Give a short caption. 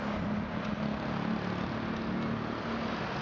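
Street traffic heard from high above: a steady wash of road noise.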